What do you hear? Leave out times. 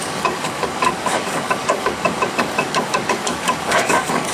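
Rusty rear brake rotor on a 2004 Chevy 2500 being rocked and pulled off the hub by hand.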